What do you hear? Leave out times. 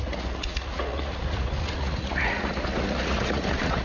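Enduro mountain bike descending a rough trail: tyres rolling over dirt and stones, with frequent knocks and rattles from the bike, and wind on the microphone.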